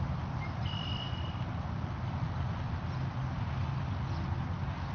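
Wind buffeting the camera microphone in an open field: a steady, unpitched low rumble, with a brief high chirp about a second in.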